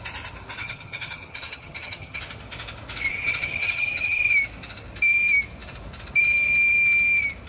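Garden-scale model steam locomotive chuffing rhythmically as it hauls its train, then sounding its whistle three times: a long blast, a short one, and another long one.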